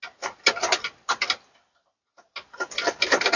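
Rapid clicking and clattering of hard parts being handled, in two bursts of about a second and a half each, with a short pause between.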